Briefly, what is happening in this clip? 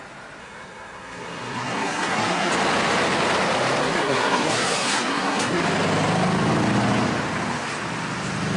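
Scania V8 truck engine with an open exhaust pipe pulling away under load, its note rising through the revs and dropping several times at the gear changes.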